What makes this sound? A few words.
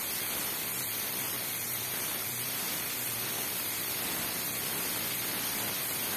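pressure washer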